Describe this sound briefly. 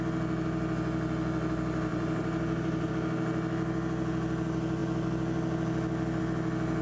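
Challenger ultralight's engine and propeller running steadily at cruise power in level flight, a constant pitched drone with no change in speed.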